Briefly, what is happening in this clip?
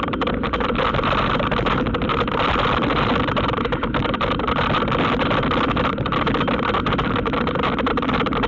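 Constant wind rush and rumble on the microphone of a camera riding along on a moving bicycle, with dense rattling and knocks as the bike jolts over a rough gravel trail.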